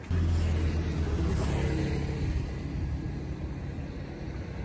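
A vehicle engine running loud nearby, starting suddenly about a third of a second in and easing off over the next few seconds.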